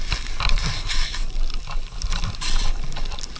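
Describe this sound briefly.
Steady hiss and spray of a rider sliding and turning through deep powder snow, with wind buffeting the handheld action camera's microphone as a low rumble.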